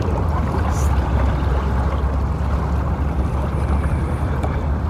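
Steady wind and water noise at the shoreline, a low rumble under a constant hiss.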